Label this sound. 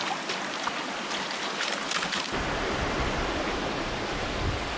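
river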